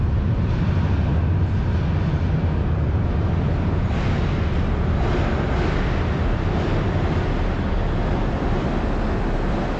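Metro train approaching through the tunnel: a steady, loud low rumble echoing along the underground platform, with a few knocks and more rail noise from about halfway in as it nears.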